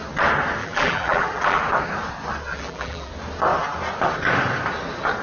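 Chalk writing on a blackboard: about a dozen faint, irregular sharp taps as the chalk strikes the board.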